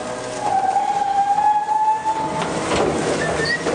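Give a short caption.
Packer mechanism of a MacDonald Johnston side-loader garbage truck working inside the body.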